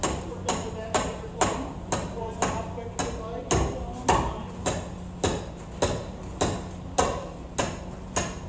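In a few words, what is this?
hammer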